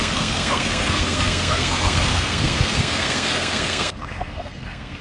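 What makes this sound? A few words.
fountain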